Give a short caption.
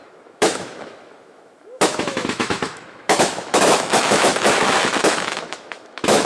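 Fireworks bursting overhead.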